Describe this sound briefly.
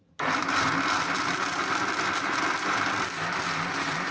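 Electric blender running steadily, pureeing falsa berries with a little water.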